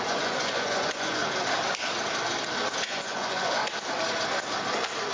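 Busy market din: a steady wash of background noise with scattered sharp clacks and knocks about once a second.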